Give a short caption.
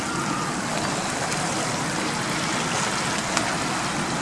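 Seawater washing and trickling around an intertidal rock pool.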